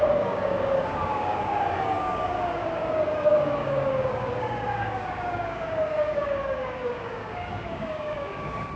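Tokyu 9000 series train's GTO-VVVF inverter whine heard from inside the car, in several falling tones, one after another, over the rumble of the running train, as the train brakes. The sound fades down near the end.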